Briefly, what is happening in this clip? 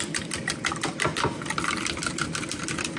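Wooden chopsticks beating raw eggs in a bowl: quick, rapid clicks of the sticks against the bowl's side.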